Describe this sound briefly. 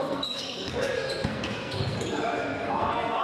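Basketball game sounds echoing through a sports hall: a ball bouncing on the court floor again and again, with players' and spectators' voices calling out.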